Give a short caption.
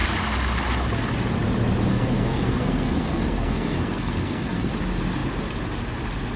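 Water from a stone park fountain jetting up and splashing down its concrete blocks into shallow basins: a steady rush of falling water.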